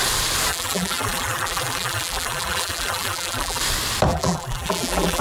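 Onions frying in butter and oil in a hot pan: a steady sizzle. A stirring utensil knocks against the pan once early on and several times near the end.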